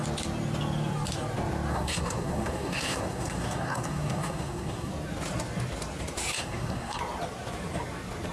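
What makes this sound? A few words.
wood frame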